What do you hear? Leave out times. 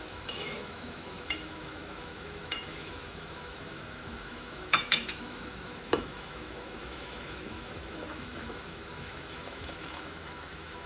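Sugar syrup bubbling steadily at the boil in an iron wok as it cooks toward one-thread consistency, with a steel spoon clinking against the pan a handful of times.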